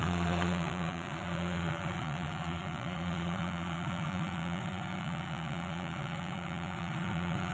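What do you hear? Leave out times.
John Deere 5050D tractor's three-cylinder diesel engine running steadily while pulling a rotavator through the soil, its note shifting a few times.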